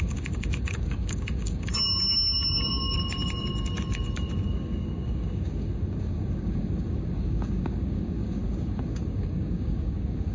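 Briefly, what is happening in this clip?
Steady rumble inside the cabin of an Airbus A320neo airliner.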